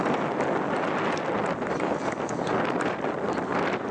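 Wind buffeting the microphone in a steady, rough rush, with a few faint knocks.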